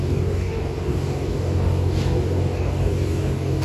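Steady low mechanical hum with a few steady tones, unbroken throughout, and a single sharp click near the end.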